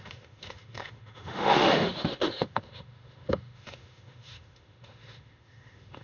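Handling noise from a phone being moved on a tree log: a loud scraping rustle about two seconds in, with scattered clicks and knocks, one sharp knock shortly after.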